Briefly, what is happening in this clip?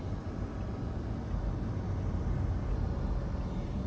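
Car driving slowly over a rough dirt track, heard from inside the cabin.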